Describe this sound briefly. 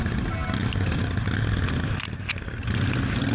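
Motorcycle engines running in slow street traffic, heard from a Yamaha Zuma 125 scooter riding among them.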